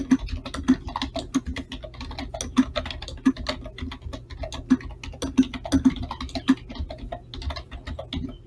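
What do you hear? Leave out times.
Typing on a computer keyboard.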